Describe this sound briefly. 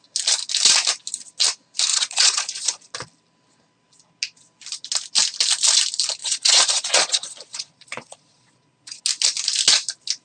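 Hockey card pack wrappers being torn open one after another: a string of short ripping and crinkling bursts with brief pauses between them.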